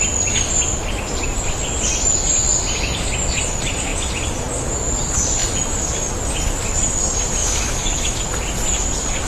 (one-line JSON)
{"title": "a biking route near Biedrusko - forest ambience", "date": "2012-09-02 13:43:00", "description": "very rich, playful, intricate forest ambience, yet not possible to enjoy due to distant motorbikes...", "latitude": "52.53", "longitude": "16.95", "altitude": "69", "timezone": "Europe/Warsaw"}